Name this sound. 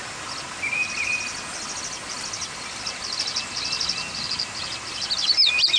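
songbird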